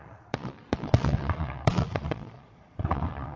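Aerial fireworks shells bursting in a rapid series of sharp bangs, each trailing off in echo.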